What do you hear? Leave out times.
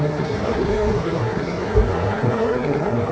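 FPV racing quadcopter's electric motors whining steadily.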